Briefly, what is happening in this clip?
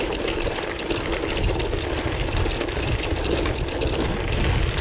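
Gravel bike riding over a loose gravel track: continuous tyre crunch and rattling, with a steady hum beneath and low wind rumble on the handlebar camera's microphone.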